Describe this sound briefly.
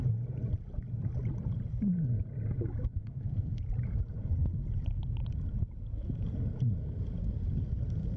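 Underwater water noise picked up by a camera held below the surface: a steady low rumble.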